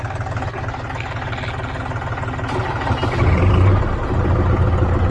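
Kubota ME4500 tractor's diesel engine just started and running at low idle, around 800 rpm. There is a brief surge in loudness about three and a half seconds in, then it runs steadily.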